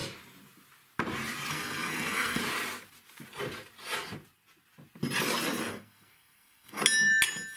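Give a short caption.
Steel workshop parts and an angle grinder that is not running, handled and fitted together on a wooden workbench: irregular rubbing and scraping of metal on metal and on wood, with short clinks.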